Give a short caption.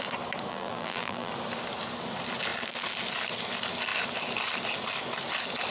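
Sliced red onion sizzling in oil in a cast iron skillet over a campfire.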